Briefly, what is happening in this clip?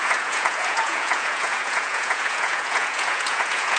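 Theatre audience applauding steadily, a dense crackle of many hands clapping, with a few voices calling out now and then during the curtain call.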